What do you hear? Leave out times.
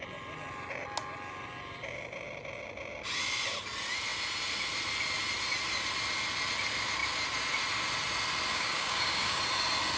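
Electric motors and gearboxes of a Huina radio-controlled toy excavator whirring steadily as it drives and works its arm, with a high whine.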